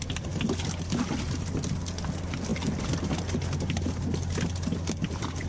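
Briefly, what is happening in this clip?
Dense, rain-like patter of many live mullet flapping and slapping, over a steady low rumble.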